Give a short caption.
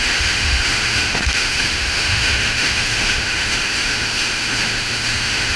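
Water rushing and churning past a moving boat's hull.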